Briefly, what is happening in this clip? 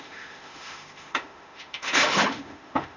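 A cat scrabbling and knocking against a plastic computer tower as it jumps and claws at it.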